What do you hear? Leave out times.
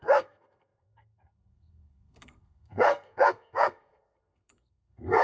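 Young long-coated German Shepherd barking: about twenty short, sharp barks in ones, twos and threes.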